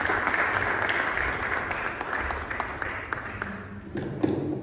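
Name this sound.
applause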